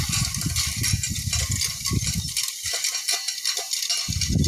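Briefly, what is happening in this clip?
Horse-drawn finger-wheel hay rake rattling as it is pulled through cut hay, growing fainter as it moves away.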